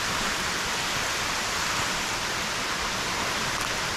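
Steady rush of flowing river water, an even noise that holds level throughout, with a small click near the end.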